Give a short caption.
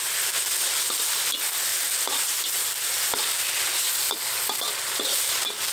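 Beef kidney and bell peppers sizzling in a hot wok as they are stir-fried, with a metal spatula scraping and clicking against the wok again and again.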